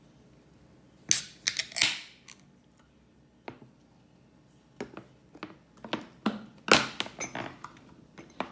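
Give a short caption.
Scattered clicks, taps and knocks from a beer can and a glass food container with a snap-lock plastic lid being handled on a table: the can's ring-pull is opened, and the lid's clips are unlatched and the lid lifted off.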